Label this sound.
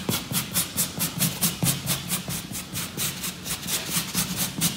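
drywall rubbing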